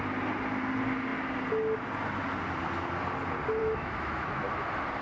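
Steady road traffic noise with a constant hiss of passing vehicles. Two short beeps sound about two seconds apart.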